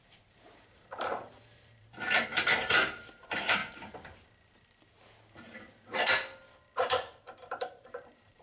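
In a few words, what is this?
pliers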